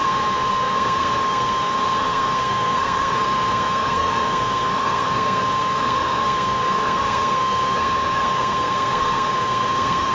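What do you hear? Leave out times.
A man's scream drawn out into one unbroken, steady high-pitched tone that never changes in pitch or loudness.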